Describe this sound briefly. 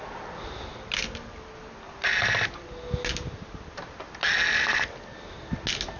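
Small electric screwdriver whirring in about a dozen short bursts as the screws of a laptop's bottom cover are backed out, with light clicks between the bursts.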